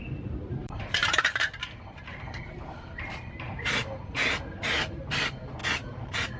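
Aerosol can of paint remover sprayed in short hissing puffs, about two a second, after a brief clattering burst about half a second in.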